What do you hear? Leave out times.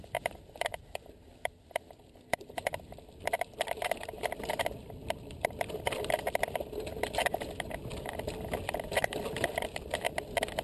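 Mountain bike rolling fast along a dirt forest trail: a steady rush of tyres on the ground, with frequent sharp clicks and rattles as the bike jolts over roots and bumps.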